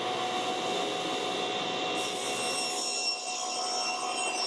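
SawStop table saw running with its blade cutting through a wooden board fed along the fence: a steady whine of motor and blade with the rasp of the cut. A higher whine joins about two seconds in.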